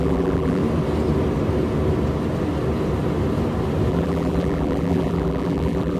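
Fokker 50's twin turboprop engines and six-bladed propellers droning steadily, heard inside the cockpit: a hum of several steady tones over a constant rush of airflow.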